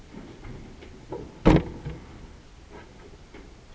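A single sharp knock a little before halfway through. It is followed by faint scattered taps and rubbing as a marker starts writing on the board near the end.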